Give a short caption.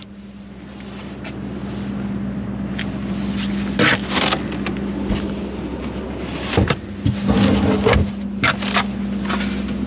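A hand handles a car boot's carpeted load-floor panel and trim, lifting the panel by its handle, with scattered knocks and taps and some rustling over a steady low hum.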